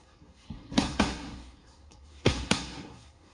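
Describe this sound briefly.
Boxing gloves striking focus mitts in pad work: about eight sharp smacks, several landing in quick one-two pairs.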